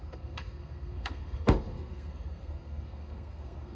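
A car's side door shut with one solid thud a little under two seconds in, just after a sharp click, over a steady low rumble.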